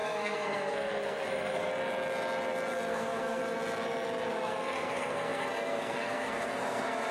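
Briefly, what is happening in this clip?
Outboard racing hydroplanes' motors running at racing speed, a steady high engine whine.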